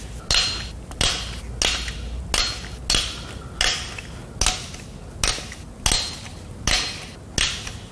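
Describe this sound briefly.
Hand ratchet wrench clicking.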